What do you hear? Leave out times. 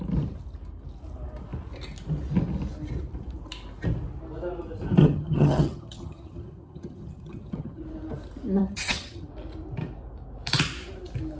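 Voices talking at a meal table, not loud, with eating and table sounds.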